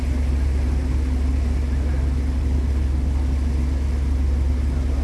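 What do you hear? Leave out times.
Steady low drone of a river cruise boat's engine, heard from on board, with a hum that holds one pitch throughout.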